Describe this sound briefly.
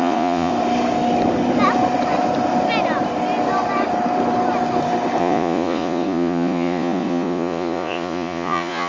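Motorboat engine running steadily at speed, with rushing water and wind noise on the microphone. A few brief, high rising cries come from the people riding the towed tube.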